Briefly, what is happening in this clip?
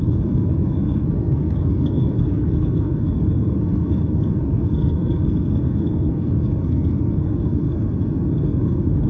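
Steady cabin roar of a Boeing 737-800 in its climb after takeoff: its CFM56-7B turbofan engines and the rushing airflow heard from a window seat over the wing, with a faint steady high whine.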